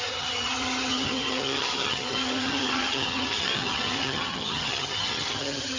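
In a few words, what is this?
angle grinder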